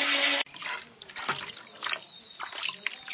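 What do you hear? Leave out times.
Electric angle grinder with an abrasive disc grinding rust off the steel blade and tang of an old grass-cutting knife: a steady whine with a grinding hiss.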